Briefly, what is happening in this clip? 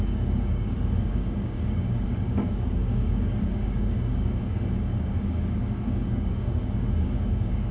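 Steady low rumble inside the driver's cab of an NS VIRM double-deck electric train, with a faint steady high whine and a few sharp clicks spread through it.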